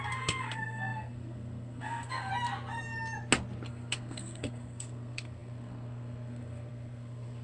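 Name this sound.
handling noise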